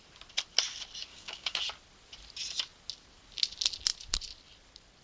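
Derwent Graphik Line Painter paint-marker pens being drawn out of and handled against their cardboard box: irregular light plastic clicks with brief scraping and rustling between them.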